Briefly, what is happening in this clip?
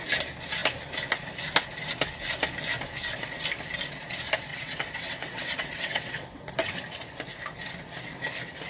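A utensil stirring a cornstarch-and-water slurry in a measuring cup, with quick, irregular clicking and scraping against the cup as the mix is worked smooth.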